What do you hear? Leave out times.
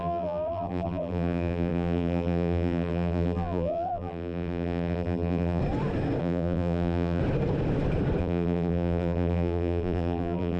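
Wooden roller coaster train running fast along the track, a loud continuous rumble and rattle of the wheels on the wooden structure.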